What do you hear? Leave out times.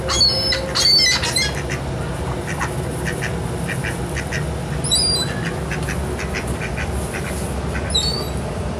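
Birds calling.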